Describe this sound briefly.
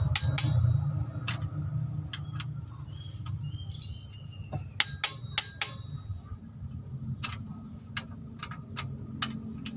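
A torque wrench ratcheting in short bursts of clicks as the cylinder head bolts of a Mitsubishi L300 diesel engine are tightened down.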